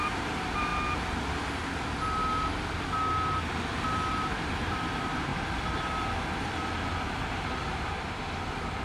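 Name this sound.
backup alarm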